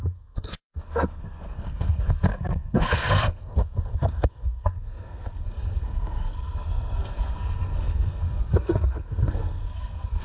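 Wind buffeting the microphone with a steady low rumble, over water slapping and splashing against a kayak's hull, with one louder splash about two and a half seconds in. The sound drops out for a moment about half a second in.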